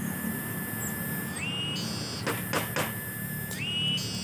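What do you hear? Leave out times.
Knocks and taps on wood.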